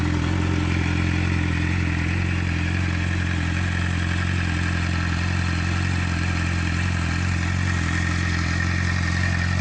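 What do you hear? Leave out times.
Suzuki GSX-R sportbike's inline-four engine idling steadily through its stock exhaust.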